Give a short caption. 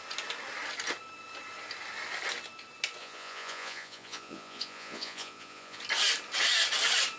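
Geared drive motors of a homemade robot vacuum on a toy-car chassis whirring in several short bursts as it is steered by keyboard commands, with light ticks in between.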